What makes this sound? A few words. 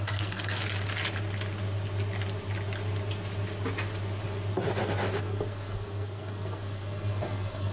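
hum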